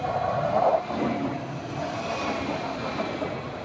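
Stuttgart Stadtbahn light-rail train running past at close range: a steady rolling noise of wheels on track with a mid-pitched hum, loudest about a second in.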